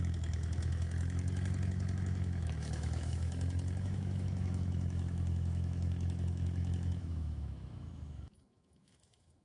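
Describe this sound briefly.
Vehicle engine running loud and steady under load as it drags a honeysuckle bush out by the root with a chained brush grabber.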